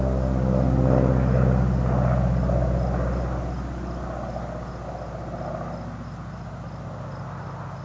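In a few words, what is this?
airplane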